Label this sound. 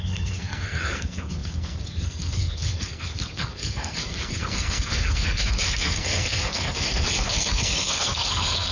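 dog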